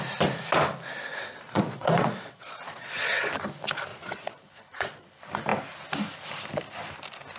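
Suitcases and their contents being handled and rummaged through: a few sharp knocks, the loudest a little under half a second in, with rubbing and rustling in between.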